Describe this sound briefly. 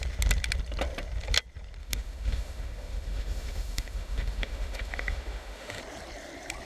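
Wind buffeting the microphone of a bicycle being ridden, heavy rumbling gusts, mixed with the hiss of the tyres and scattered rattles and clicks from the bike.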